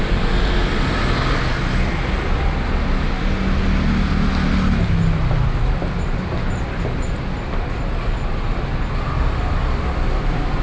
Walking on the road, Follow the footsteps, Traffic Sound, Various shops voices